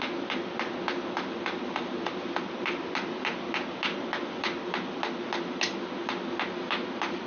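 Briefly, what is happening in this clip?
Farrier's mallet tapping a toeing knife through a draft horse's hoof wall to trim it.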